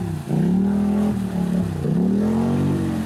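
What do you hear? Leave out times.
ATV engine held at high revs with its wheels spinning while the quad is stuck in deep mud.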